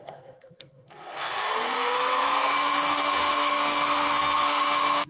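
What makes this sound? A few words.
heat gun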